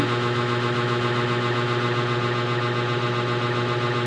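Steady low electrical hum with faint higher steady tones above it, unchanging throughout.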